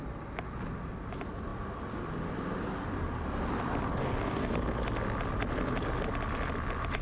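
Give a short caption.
Riding noise from an e-bike in city traffic.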